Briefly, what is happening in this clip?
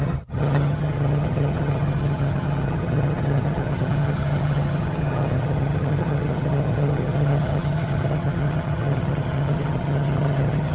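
Bobcat skid steer engine idling steadily, with an even low drone.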